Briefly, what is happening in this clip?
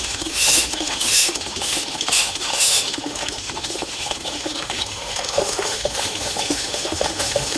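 Water sloshing and splashing in a steel bowl as a raw fish is rubbed and washed by hand.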